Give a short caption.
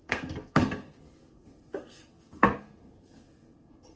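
Kitchen utensils knocking and clattering on a wooden cutting board: a scattering of sharp knocks with quiet between them.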